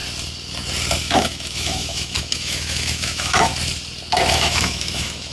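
Strip steaks sizzling faintly on a charcoal kamado grill's very hot grate. A few sharp clicks of metal tongs against the grate come as the steaks are twisted.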